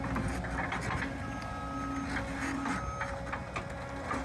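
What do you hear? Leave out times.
Hydraulic breaker on a compact track loader hammering a concrete foundation, with irregular sharp impacts and cracking of concrete over the loader's steady diesel engine.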